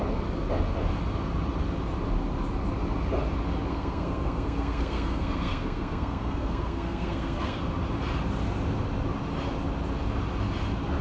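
Tokyo Metro Marunouchi Line 2000-series subway train running: a steady rumble with a steady low hum and a few faint clicks.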